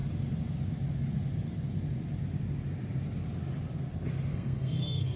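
Motor vehicle engine running steadily with a low hum. A hiss starts about three and a half seconds in.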